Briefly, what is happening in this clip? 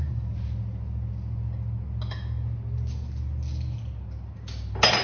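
Small hard objects handled on a workbench: a few light clicks.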